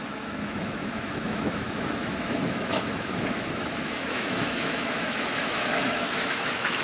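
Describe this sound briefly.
Steady rushing road noise of car traffic, heard while riding an e-bike along the road.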